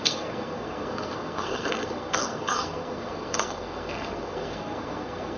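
A quiet room with a few faint clicks and short soft noises as a tall glass of michelada is handled.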